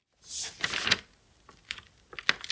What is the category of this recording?
Sound effects > Objects / House appliances